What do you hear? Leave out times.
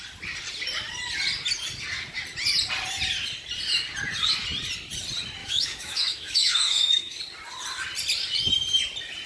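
A flock of caged parrots and parakeets squawking and chirping without pause, many short, shrill calls overlapping.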